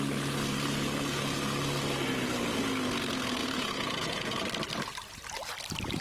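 1960s Johnson 5 hp two-stroke outboard motor running steadily, then slowing with a falling pitch after about two and a half seconds and stopping about five seconds in. A few clicks and knocks follow.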